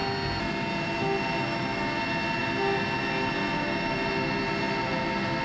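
Helicopter cabin noise during lift-off and climb: a steady drone of turbine engines and rotor with a whine of several steady high tones over a dense low rumble.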